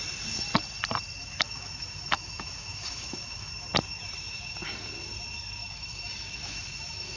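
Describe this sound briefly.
Insects calling continuously.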